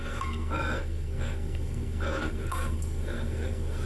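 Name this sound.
breathing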